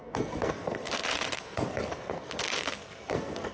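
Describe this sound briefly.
A 25-shot consumer firework cake firing.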